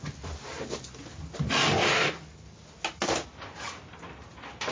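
Wooden drawer pulled open with a short rubbing slide about two seconds in, then a couple of sharp clicks and handling sounds from things being taken out of the drawer.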